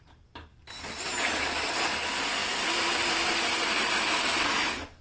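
Cordless drill boring a 7/8-inch hole through quarter-inch metal plate, the bit cutting and squealing faintly in the metal. It starts about a second in, runs steadily, and stops shortly before the end.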